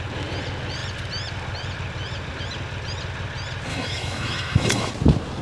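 A golf iron strikes the ball on a short pitch shot with one sharp click about five seconds in, followed by a duller knock a moment later. A bird calls repeatedly with short chirps in the background before the shot.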